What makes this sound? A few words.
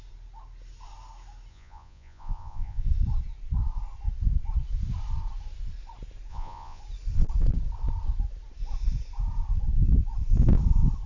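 wind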